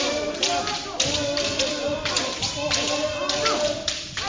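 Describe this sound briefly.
Many kendoka sparring at once: a rapid, uneven run of sharp cracks from bamboo shinai striking armour, over overlapping kiai shouts.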